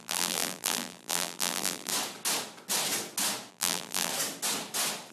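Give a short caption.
Galvanized metal trash cans played as drums by a group, a fast, steady rhythm of strikes that keeps going throughout.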